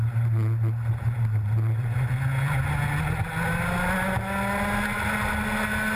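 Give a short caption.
Rotax Max two-stroke kart engine at full racing revs, heard onboard, its pitch dropping each time the driver backs off for a corner and climbing again along the straights.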